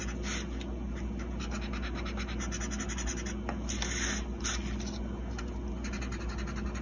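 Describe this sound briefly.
Felt-tip marker scratching faintly on paper in short back-and-forth strokes while colouring in, with a few louder ticks.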